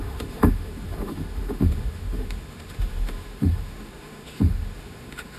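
Water slapping against a kayak hull: soft low knocks at irregular intervals of about a second.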